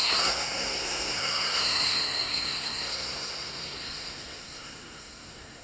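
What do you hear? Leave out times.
MJX X400 mini quadcopter's motors and propellers buzzing with a high whine that wavers in pitch as the throttle changes.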